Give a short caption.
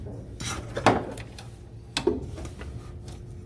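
Hand socket ratchet turning out a bolt on the generator's mounting bracket: short irregular runs of ratchet clicking and metal scraping, with a few louder metal knocks. The bolt comes loose easily, not tight.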